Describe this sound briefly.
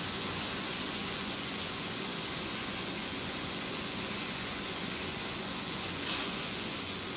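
Arc welding hissing and crackling steadily over a faint steady hum.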